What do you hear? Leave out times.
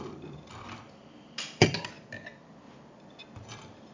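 Light scattered clinks and taps of cutlery on dishes and a glass jar at a table.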